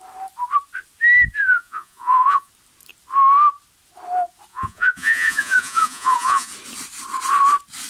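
A person whistling a tune, short notes gliding up and down in pitch. From about halfway there is a faint scratchy rustle of a hand spreading dirt over carpet.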